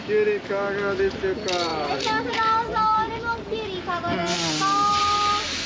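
A woman's drawn-out, wordless vocal sounds, sliding up and down in pitch with some notes held, as she tastes a pickled cucumber stick. A steady hiss comes in near the end.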